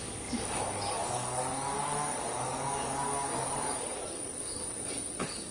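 Tropical forest insects keeping up a steady high-pitched shrill, with a few quick repeated bird chirps at the start and a faint low hum that swells and fades in the middle.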